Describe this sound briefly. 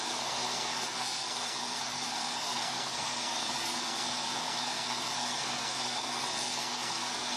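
Mini CNC milling machine running: a steady mechanical whir with a constant high whine.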